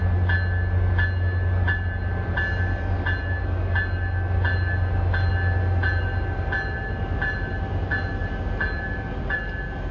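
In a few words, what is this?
locomotive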